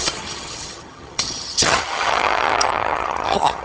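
A Zena Match Cracker, a small friction-head black-powder firecracker (1.2 g, F2 class), goes off with a single sharp bang a little under two seconds in. The bang is extremely loud for its size and is followed by about a second of echo dying away.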